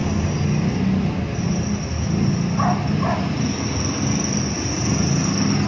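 Background ambience: a high-pitched insect drone that drops out briefly and swells in the middle, over a steady low rumble, with two short faint calls about three seconds in.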